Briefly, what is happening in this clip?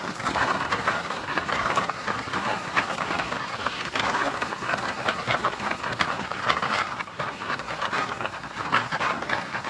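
Passenger train running at speed, heard from a coach window: a steady, dense rushing rattle of wheels on the rails and air past the coach, rising and falling in loudness.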